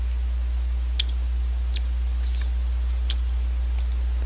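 About four small clicks as shaved ice is eaten off a plastic spoon, over a steady low hum.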